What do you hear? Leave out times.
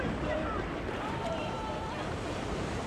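Breaking surf and wind buffeting the microphone, a steady rushing wash, with brief distant children's voices calling out over it.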